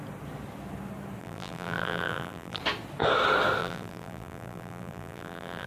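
Mouth and breath noises: a soft breathy exhale, two small tongue clicks, then a sudden forceful puff of breath a little past three seconds in that fades within about a second.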